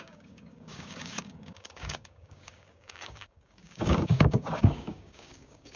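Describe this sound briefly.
Butcher paper crinkling and rustling in several bursts as a smoked beef shank is wrapped, with a few short knocks in between.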